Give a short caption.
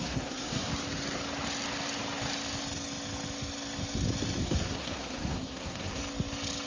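Pressure washer running with a steady hum while its jet hisses against a wooden fence, washing dirt off the wood.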